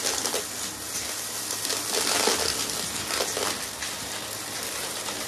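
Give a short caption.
Shark Navigator Lift-Away upright vacuum running over a shag rug, its floor nozzle sucking up bits of debris that crackle and rattle up the hose as a dense crunching.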